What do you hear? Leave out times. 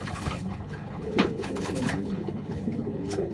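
Horseman pouter pigeon cooing over and over in short rolling phrases, with a few sharp clicks here and there.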